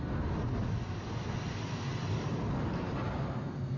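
Steady rumble and noise of a Bolliger & Mabillard floorless roller coaster train at its station, picked up by an on-ride camera.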